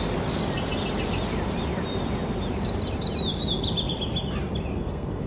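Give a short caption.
Birds chirping over a steady background hiss.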